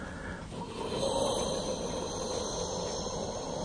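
A man's breath close to the microphone: a short breath, then from about a second in a long, rough exhale.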